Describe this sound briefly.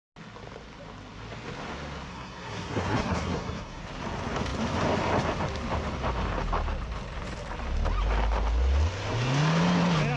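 Suzuki Jimny JB74's four-cylinder petrol engine working at low revs as it crawls over a steep, rutted off-road slope.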